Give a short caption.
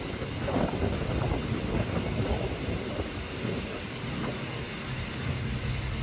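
A fishing boat's engine running with a steady low drone under gusty wind on the microphone and rushing water.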